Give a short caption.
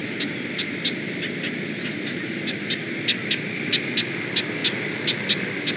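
Great blue heron nestlings begging.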